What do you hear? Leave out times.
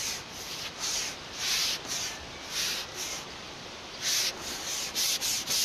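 Carbon pole for carp fishing being slid back over its roller and through the angler's hands.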